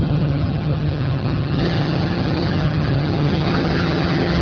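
Bajaj Pulsar 220F's single-cylinder engine running while ridden, with wind noise on the microphone.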